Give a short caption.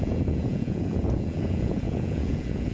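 Wind buffeting the microphone over a loud, steady low rumble.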